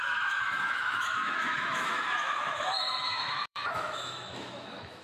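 Basketball game sound: spectators shouting and cheering while the ball bounces on the court. The sound drops out for an instant just before three and a half seconds in, stays quieter for over a second, then the shouting picks up again near the end.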